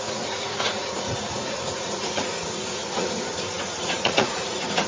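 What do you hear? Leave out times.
Power tools working wood, in several spliced takes.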